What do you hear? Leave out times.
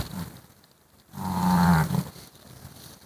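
Sheep bleating around a newborn lamb: several separate calls.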